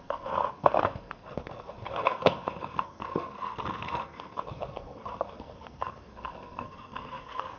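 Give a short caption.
Gordon Setter puppy chewing and batting an empty plastic bottle: irregular crackles and knocks of the plastic, in bursts with short pauses.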